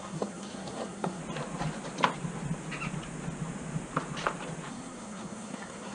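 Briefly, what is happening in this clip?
Scattered light clicks, taps and rubbing as a foam rim insert is worked into a mountain bike tyre on its wheel.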